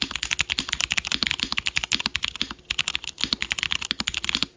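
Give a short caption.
Fast, continuous typing on a custom Wooting60 mechanical keyboard with broken-in Cherry MX Purple switches, a carbon fibre plate, gummy O-ring mount and doubleshot ABS keycaps: a dense stream of keystroke clacks, broken by a few short pauses.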